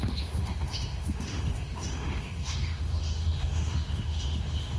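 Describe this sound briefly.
Hoofbeats of a ridden horse cantering on sand arena footing, a run of irregular soft thuds.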